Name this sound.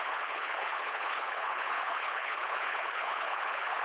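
stream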